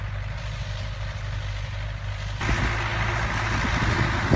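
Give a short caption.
Belarus 820 tractor's four-cylinder diesel engine running steadily under load as it pulls a tillage implement through the soil.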